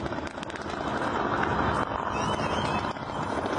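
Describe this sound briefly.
Large fireworks display going off: a dense rumble of bursts with fast crackling throughout.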